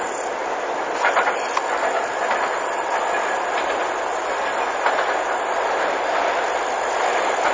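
Distant TEP70 diesel locomotive and passenger train approaching: a faint, steady running sound with a few light clicks. A steady high chirring of insects sits over it.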